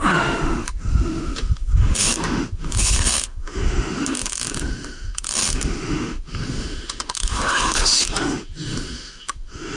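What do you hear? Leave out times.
Carp rod's spinning reel ratcheting in irregular bursts: the drag giving line as a hooked carp pulls against it.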